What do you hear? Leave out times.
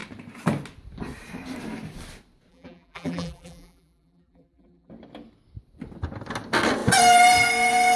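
Knocks and rustles of handling.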